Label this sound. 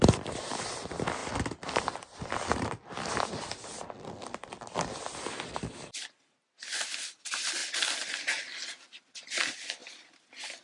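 sleeping pad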